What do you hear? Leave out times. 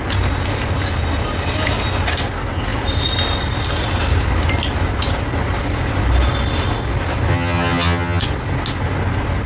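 Eating sounds: scattered small clicks and smacks of chewing, and of luchi being torn and dipped into mutton curry by hand, over a steady low background rumble.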